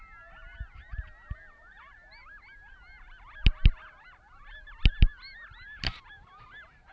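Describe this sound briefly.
A group of coyotes howling and yipping together, many wavering high calls overlapping, opening with a rising howl. A dozen or so sharp, loud cracks cut through the chorus at irregular intervals and are the loudest sounds.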